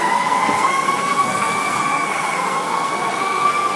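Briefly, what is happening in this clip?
Ambulance's Whelen siren sounding a slow wail and fading as it moves away.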